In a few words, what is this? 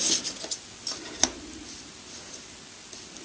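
handling noise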